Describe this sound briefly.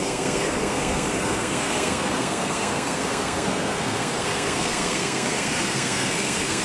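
Ocean surf washing on a beach.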